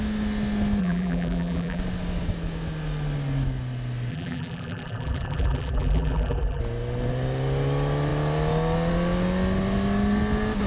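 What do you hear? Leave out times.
Sport motorcycle engine heard from the rider's seat, with a steady rush of wind.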